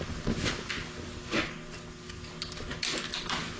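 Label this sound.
cordless drill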